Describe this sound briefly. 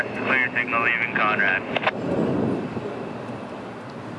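Freight cars of a double-stack intermodal train rolling across a steel trestle with wheel squeal.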